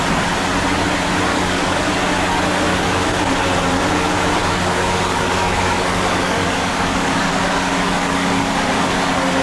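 Steady low droning hum over an even hiss, with no distinct events.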